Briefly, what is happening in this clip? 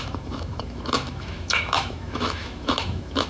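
Crunching and chewing of crisp fried fish.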